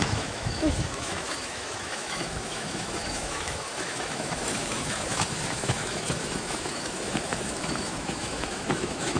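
Water buffalo dragging a wooden harrow over dry ploughed soil: scattered plodding steps, knocks and scrapes of clods over a steady outdoor hiss.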